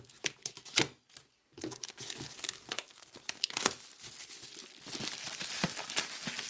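Plastic shrink-wrap film being torn and peeled off a cardboard box by hand, crackling and crinkling with many sharp clicks, with a brief pause a little after a second in.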